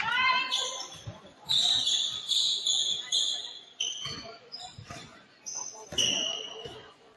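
A basketball is dribbled repeatedly on a hardwood gym floor, its bounces echoing in the hall, with high squeaks of sneakers on the floor.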